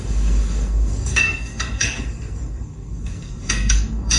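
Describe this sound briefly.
Steel plates and friction discs of a Suzuki GSX-R1000 clutch pack clinking against each other as they are stacked back into the clutch basket by hand: about four light metallic clinks, each with a short ring.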